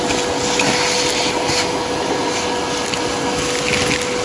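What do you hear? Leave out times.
Canister vacuum cleaner running with a steady motor whine, its crevice nozzle sucking ash, rust and burnt debris out of a car body's crevices. Scattered short rattles come through as bits of debris are drawn in.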